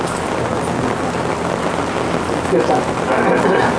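A steady hiss fills a pause in a man's talk. His voice comes back briefly for about a second, around three seconds in.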